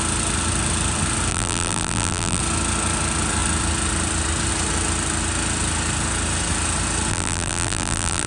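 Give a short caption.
Steady mechanical hum and rush of the electric blower fan that forces air into the charcoal wok stove. It runs unchanged and drowns out most other stall sounds.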